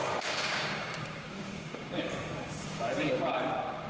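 A single sharp thump about half a second in, with a short echo in a large room, followed by indistinct men's voices.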